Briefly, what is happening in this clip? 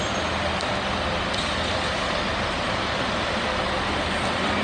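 East Midlands Trains diesel multiple unit's engines running with a steady low drone as the train moves slowly along the platform.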